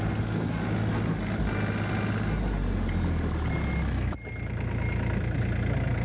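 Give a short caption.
Yanmar F215D compact tractor's three-cylinder diesel engine running steadily as the tractor drives with its front-wheel drive engaged.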